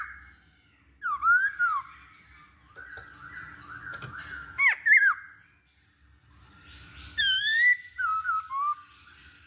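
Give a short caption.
Masked laughingthrush (poksay Hongkong) calling.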